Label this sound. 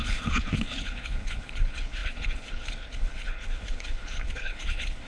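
footsteps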